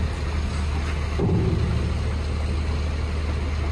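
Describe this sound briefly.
KamAZ dump truck's diesel engine running steadily with its tipper body raised, just after tipping a load of broken asphalt and concrete.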